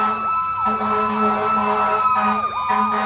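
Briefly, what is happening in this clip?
Fire truck sirens.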